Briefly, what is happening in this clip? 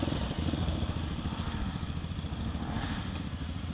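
Dirt bike engine idling, a steady low running sound with no revving.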